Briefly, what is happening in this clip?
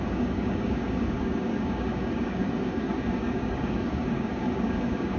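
Pentair MasterTemp 400 pool heater running with a steady rumble after being switched on, as a test of its newly replaced stack flue sensor.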